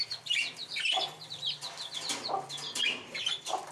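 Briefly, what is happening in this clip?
Poultry calling: a continuous run of short, high peeps with some lower clucks mixed in, and a few sharp clicks.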